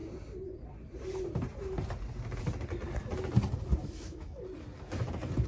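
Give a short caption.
Domestic pigeons cooing, short low coos repeating again and again.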